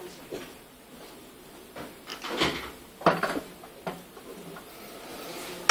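A handful of scattered knocks and clatters from objects being handled, the sharpest a quick double click near the end.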